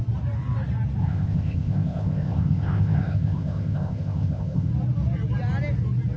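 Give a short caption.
Pontiac Trans Am drag car idling with a steady, loud low rumble close by while it waits to stage, under the chatter of a crowd of spectators.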